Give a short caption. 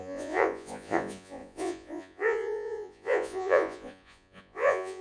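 A puppy barking and yipping repeatedly in short, pitch-bending calls.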